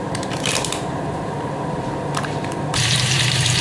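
A quiet low hum with a few soft clicks, then about three seconds in, whole trout begin sizzling as they fry in oil in a pan.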